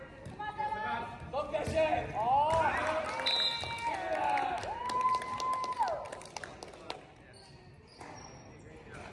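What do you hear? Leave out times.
Indoor volleyball play in a large gym: players' voices calling out and talking, mixed with repeated thuds of the ball being struck and bouncing, echoing in the hall.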